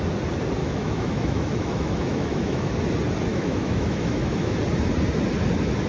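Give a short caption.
Pacific Ocean surf washing in as a steady, even rush of breaking waves.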